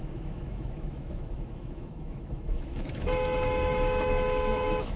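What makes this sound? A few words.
car horn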